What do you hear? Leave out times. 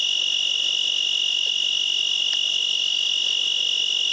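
Steady chorus of night insects, a continuous high-pitched drone that does not change.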